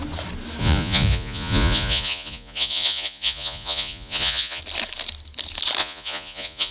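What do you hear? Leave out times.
Foil wrapper of a 2014-15 SPx hockey card pack being handled and torn open, crinkling sharply as the cards are slid out.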